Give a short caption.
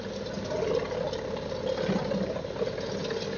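Eschlböck Biber 78 wood chipper and the tractor driving it, running steadily under load while chipping whole branches, with irregular louder cracks and surges as wood goes through the drum.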